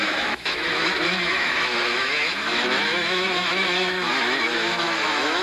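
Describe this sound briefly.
Motocross motorcycle engines revving up and down as bikes race past, recorded on a Super 8 sound movie camera.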